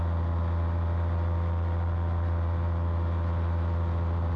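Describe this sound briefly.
Small aircraft engine running loud and steady in flight.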